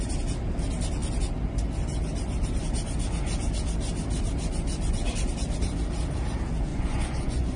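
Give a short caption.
A blending tool rubbed in quick, closely spaced strokes over colored pencil and graphite on paper: a steady dry scratching as the pigment is blended.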